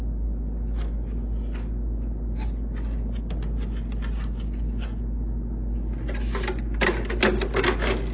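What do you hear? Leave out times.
Hard plastic body of a Traxxas TRX-4 '72 K5 Blazer being handled and set onto the chassis's clipless latching body mounts.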